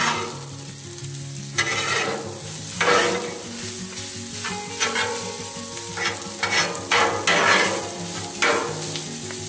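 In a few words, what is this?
griddle spatula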